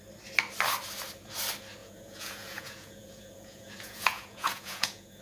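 Handling noise as small plastic gimbal parts are fitted into a cloth drawstring pouch: cloth rubbing and rustling, with half a dozen light, sharp plastic clicks and taps scattered through, over a faint steady hum.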